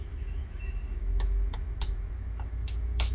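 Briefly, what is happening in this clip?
Chalk tapping and scraping on a chalkboard in short strokes, drawing a dashed line.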